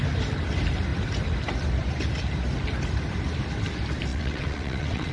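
Wind buffeting a handheld microphone as a steady low rumble, over the general noise of a busy street, with faint scattered clicks.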